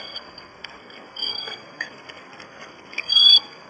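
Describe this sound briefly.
Two bald eagles fighting on the ground: wings beating and scuffling through dry brush and twigs, with short, high-pitched calls scattered through.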